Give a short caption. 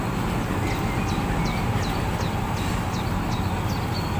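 Chicken pieces cooking in a stainless steel pot on a gas stove: a steady low rumble with scattered light ticks and a few short high chirps.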